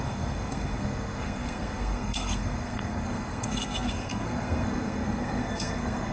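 Stainless-steel chopsticks clicking against a metal spoon: one sharp click about two seconds in, a little cluster of lighter clicks around four seconds, and another click near the end, over a low steady hum.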